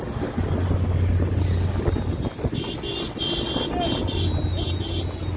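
Traffic noise while riding along a busy road: a steady low engine hum over road and wind noise. From about two and a half seconds in, a high-pitched tone pulses on and off for a couple of seconds.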